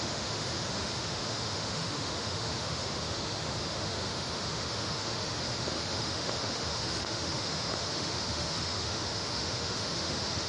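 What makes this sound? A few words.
waterfall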